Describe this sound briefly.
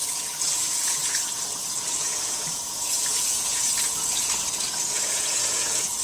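Kitchen faucet running steadily into a stainless steel colander of raw chicken wings, water splashing as hands rinse and turn the wings, with a few faint clicks.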